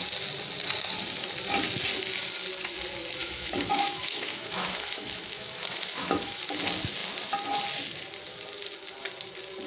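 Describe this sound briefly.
Small tangra catfish frying in hot oil in a black iron kadai, a steady sizzle.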